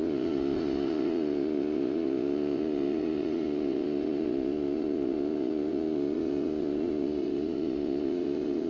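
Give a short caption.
Racing quad's engine heard from on board, running hard at a nearly constant pitch.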